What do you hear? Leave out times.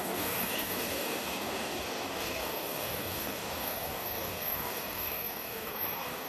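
CSX freight train locomotive sounding two long blasts of its chime horn.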